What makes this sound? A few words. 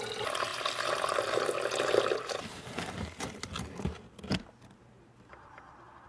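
water tap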